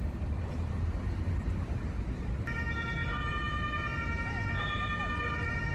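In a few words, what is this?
siren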